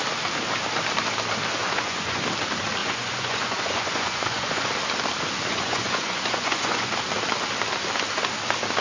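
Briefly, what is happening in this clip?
Steady rain falling, an even patter.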